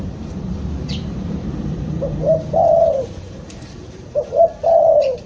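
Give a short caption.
Spotted dove (tekukur) cooing.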